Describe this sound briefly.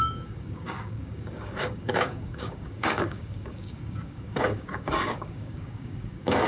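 Kitchen knife chopping an onion on a plastic cutting board: irregular knocks of the blade on the board.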